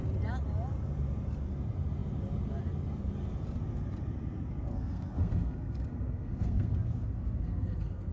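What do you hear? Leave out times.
Steady road and engine noise inside a moving van's cabin, a dense low rumble, with short snatches of voices a few times.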